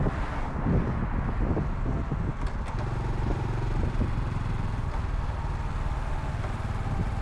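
Motorcycle engine running at low road speed with wind buffeting the microphone. The gusting eases and the engine settles into a steady low hum about three seconds in.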